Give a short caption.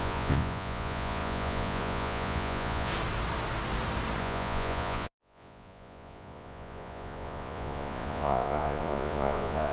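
Steady hum of a large wall-mounted shop fan with workshop room noise.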